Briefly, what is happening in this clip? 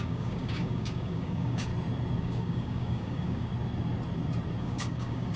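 Flat putty knife spreading and smoothing tile glue on a floor, giving short scraping swipes at uneven intervals. Underneath is a steady low hum.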